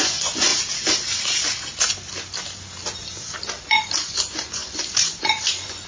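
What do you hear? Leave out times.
Close-up eating of rice noodles in broth: steady wet chewing clicks.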